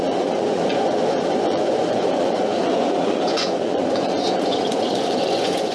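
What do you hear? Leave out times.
A high-output gas wok burner runs with a steady rush, while a metal ladle clanks and scrapes against the steel wok.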